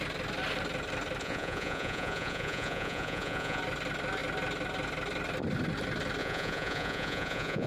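Diesel truck engine idling steadily, with two short louder sounds about five and a half and seven and a half seconds in.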